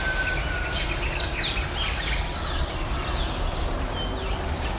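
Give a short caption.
Several wild birds singing and calling.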